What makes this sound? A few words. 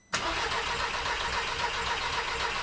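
starter motor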